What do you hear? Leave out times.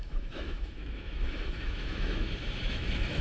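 Wind buffeting a helmet-mounted camera's microphone at skiing speed, a steady low rumble, with the hiss of skis sliding on packed snow swelling and fading several times as the skier turns.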